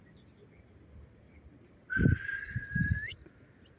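A bird calling: one steady high note about a second long that rises at its end, starting about two seconds in, then a short high chirp near the end.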